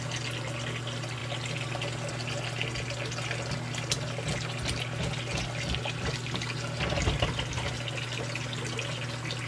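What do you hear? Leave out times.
Bathroom sink faucet running steadily, its stream splashing into the basin and down the drain, over a steady low hum.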